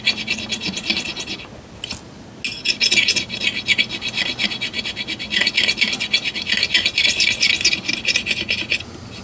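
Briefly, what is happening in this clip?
A small needle file rasps back and forth over cured A+B epoxy putty fill on a glazed ceramic pitcher spout, making quick scratchy strokes.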